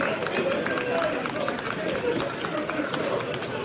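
Indistinct men's voices and shouts carrying across an open stadium pitch, over a steady outdoor hiss with scattered short clicks.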